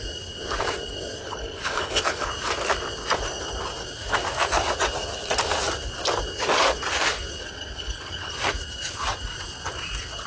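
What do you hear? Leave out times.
Steady high-pitched drone of forest insects, with scattered sharp clicks and knocks in clusters.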